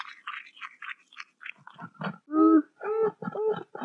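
Beaver calling: a run of short scratchy squeaks, then from about two seconds in a quick series of short whining calls, each with a clear pitch.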